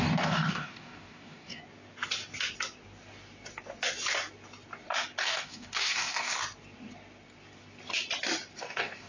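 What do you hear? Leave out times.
Irregular light clicks and rustles of things being handled on a kitchen counter.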